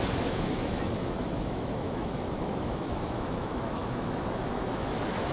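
Steady wash of surf and wind noise from the beach, with no firework bang; the shell's burst has not reached the microphone yet.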